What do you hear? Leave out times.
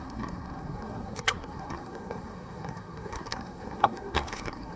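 Bass boat's motor running steadily at low speed, with about ten sharp clicks and taps at irregular intervals.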